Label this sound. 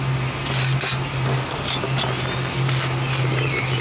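scraper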